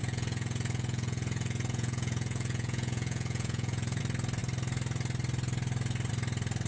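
Engine of a small motorized outrigger fishing boat running steadily under way: an even, unchanging low hum.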